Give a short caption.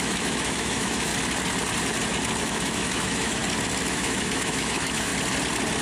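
Twin Wright R-2600 radial engines of a North American B-25 Mitchell bomber idling steadily, propellers turning.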